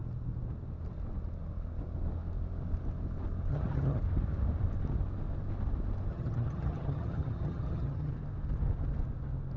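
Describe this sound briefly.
Motorcycle engine running steadily while riding in traffic, heard from the bike itself, its low note shifting now and then as the speed changes. The engine noise is mixed with road and wind noise.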